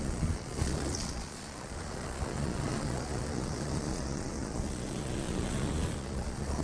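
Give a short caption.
Loud, steady rush of Class V whitewater rapids heard from a kayak in the current, with water splashing against the boat and buffeting the microphone.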